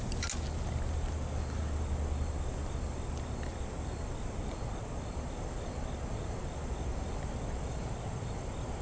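A single sharp click about half a second in, the bail of a spinning reel snapping shut after a cast, then a quiet steady background with faint insects chirring.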